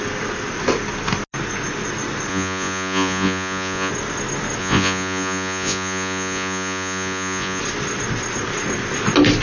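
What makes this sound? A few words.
impact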